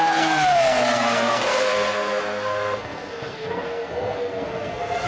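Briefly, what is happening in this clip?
Formula One car engine running at high revs, its pitch climbing and dropping through gear changes.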